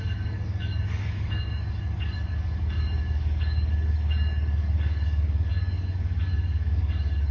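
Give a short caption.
A stationary rail vehicle's engine idling: a steady low rumble, with a few steady high-pitched tones and faint ticking over it.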